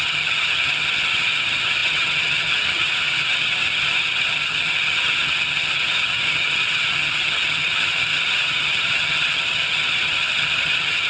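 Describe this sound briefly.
Steady rushing noise of a Sikorsky HH-60 Pave Hawk helicopter in flight, its twin turboshaft engines and rotor blended with airflow over a microphone mounted outside the airframe, with a faint steady whine underneath.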